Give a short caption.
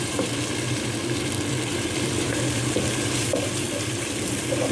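A wooden spatula stirring a thick spiced masala with yogurt in a nonstick pan, the sauce sizzling with frequent short knocks and scrapes of the spatula against the pan. A steady hum runs underneath.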